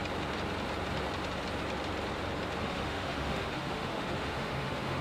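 Heavy tractor-driven threshing machine running steadily under load as straw is fed into it, with the Fiat 480 tractor's diesel engine running hard underneath.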